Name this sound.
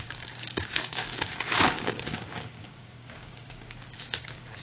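card pack wrapper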